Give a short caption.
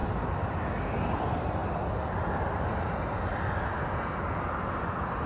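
Interstate highway traffic.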